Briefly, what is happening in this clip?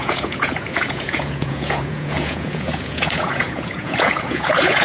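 A large shepherd-type dog wading in shallow pond water, its legs sloshing and splashing in short irregular strokes.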